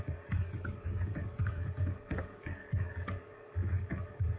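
Typing on a computer keyboard: a quick run of keystrokes with a short pause about three and a half seconds in, then a few more keys.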